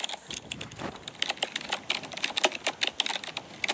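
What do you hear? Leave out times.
Typing on a computer keyboard.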